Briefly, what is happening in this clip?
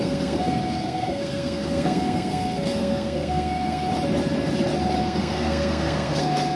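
Passenger train passing close by at a level crossing.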